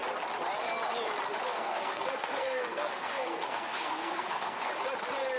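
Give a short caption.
Many horses' hooves clattering steadily on an asphalt road as a pack of Camargue horses moves along at a walk. A crowd shouts and calls all around, with the footsteps of people running alongside.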